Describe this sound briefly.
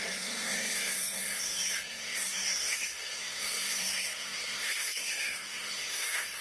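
Dremel rotary tool with a small wheel spinning up and running at a steady high whine, with a series of short grinding bursts as the wheel is pressed against a vacuum tube's pins to scour off corrosion.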